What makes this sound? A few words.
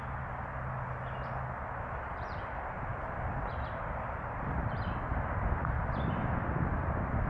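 bird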